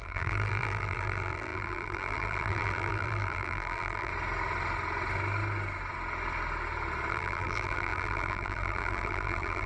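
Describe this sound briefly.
ATV engine running steadily.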